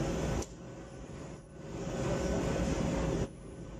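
Automatic fabric spreading machine running, a steady mechanical whir with a faint constant hum, which drops away abruptly about two-thirds of a second in, builds back up over the next second and drops again shortly before the end.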